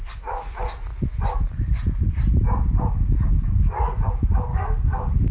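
Hounds barking and yelping in quick repeated calls, about two a second, over a steady low rumble.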